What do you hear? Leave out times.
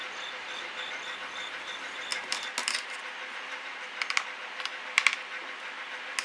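Crickets chirping in a steady chorus of pulsing high notes.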